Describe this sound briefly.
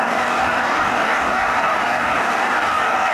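Diesel engine of a Tatra eight-wheel trial truck running steadily at low revs as the truck crawls through rocks.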